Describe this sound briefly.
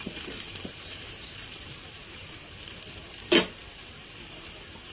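Rice-flour batter frying in a hot oiled pan.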